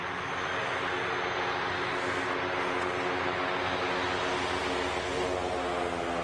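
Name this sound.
turboprop engine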